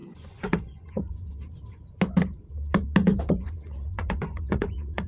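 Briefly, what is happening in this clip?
Carving chisel being struck with a wooden mallet and cutting into teak: irregular sharp taps, in small clusters with short pauses.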